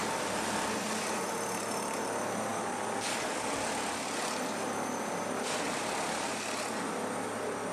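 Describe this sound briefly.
Plasser track tamping machine running close up.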